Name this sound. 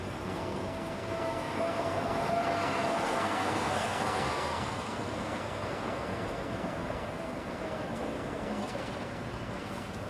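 tram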